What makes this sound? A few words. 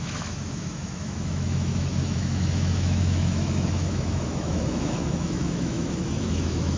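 engine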